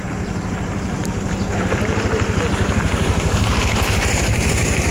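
A motor running with a rapid, even low throb, growing louder from about two seconds in.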